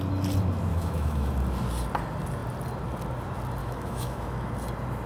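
Flexible boning knife slicing and trimming fat and stringy connective tissue from a raw beef sirloin cap on a wooden cutting board: faint soft squishing and scraping, with a small tick a little over one and a half seconds in.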